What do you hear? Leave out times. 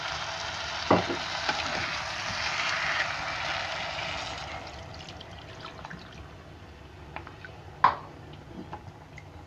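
Chicken pieces sizzling in hot oil in a pan, stirred with a spatula.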